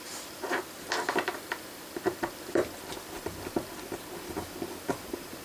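Irregular light clicks and small scrapes of a precision screwdriver driving a tiny screw into a small model part on a cutting mat, starting about half a second in. The screw turns in easily.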